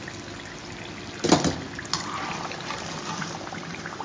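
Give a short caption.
Samosas frying in a pan of hot oil: a steady sizzle with fine crackling. Metal tongs and a skimmer clink now and then against the pan.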